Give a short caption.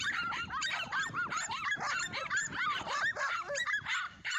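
A pack of dogs barking and yapping non-stop in rapid, overlapping barks at a cornered tegu lizard.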